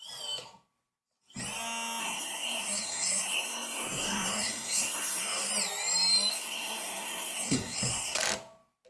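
Electric motor whine of a 1:14 Liebherr LR 634 RC tracked loader working its lift arm and bucket. Two short blips are followed, about one and a half seconds in, by a steady whine whose pitch dips and recovers several times as the bucket is raised and tipped. It cuts off with a sharp burst near the end.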